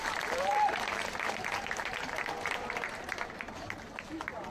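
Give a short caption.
Audience applause.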